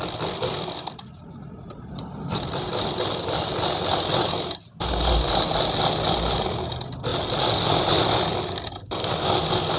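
Sewing machine running as it stitches along a fabric edge, going in steady runs with a few brief pauses.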